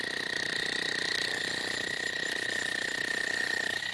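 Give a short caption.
Two electric demolition hammers chiselling concrete: continuous rapid hammering with a steady high whine, easing off briefly a few times as a tool lets up.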